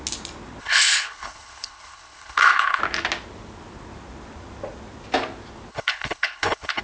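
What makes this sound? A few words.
dice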